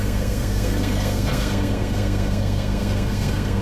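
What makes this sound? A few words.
motor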